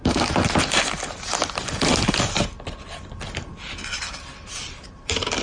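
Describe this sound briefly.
Clear plastic packaging bag crinkling and rustling as a small fixed-blade knife is pulled out of it and its paper blade cover is slid off.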